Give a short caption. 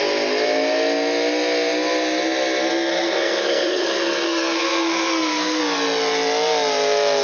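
V8 engine of an Oliver Super 88 hot rod pulling tractor running at high revs under load as it drags the sled, its pitch wavering up and down.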